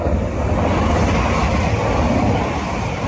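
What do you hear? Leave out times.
A TransPennine Class 397 electric multiple unit passing through the station at speed, a rumble of wheels on rail with a rushing of air.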